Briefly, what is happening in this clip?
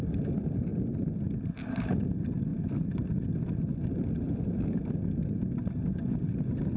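Steady wind buffeting the microphone, together with tyre and road rumble from a folding bike riding on a concrete road.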